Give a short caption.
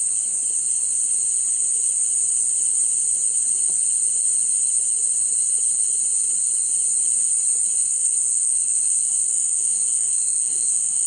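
Steady, high-pitched chorus of crickets chirring.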